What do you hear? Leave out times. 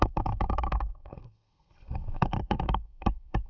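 Loud handling noise on the camera's microphone.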